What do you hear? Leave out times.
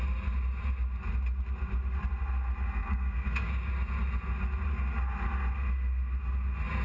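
Dirt-track hobby race truck's engine running under way, heard from inside the cab with a heavy, constant low rumble.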